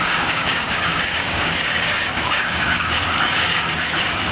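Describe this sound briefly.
Concrete mixer machine with a two-pole tower lift running steadily, its engine driving the hoist that hauls the material bucket up the tower.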